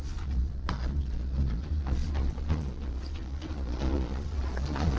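Mahindra Thar heard from inside the cabin on rough ground: a steady low rumble with scattered knocks and rattles, and a sharp knock about a second in.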